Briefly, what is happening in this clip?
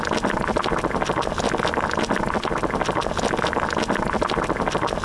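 Water boiling: a steady, dense bubbling that holds at an even level throughout.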